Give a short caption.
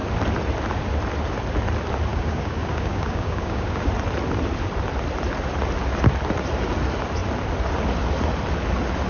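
Steady rain falling, an even hiss broken by a few sharp clicks.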